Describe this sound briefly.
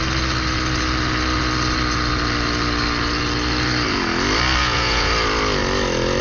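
Small single-cylinder bike engine running under way, its revs rising and falling again and again as the throttle is opened and closed.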